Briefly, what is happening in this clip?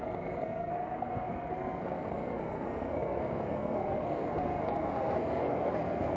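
Kart engine running hard under way, picked up by a camera mounted on the kart, its note wavering up and down slightly through the corners over a dense steady rush of noise.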